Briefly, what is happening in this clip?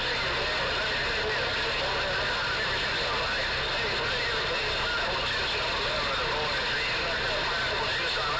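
CB radio speaker carrying a strong incoming signal: loud, garbled voices that cannot be made out, buried under steady static and whining tones.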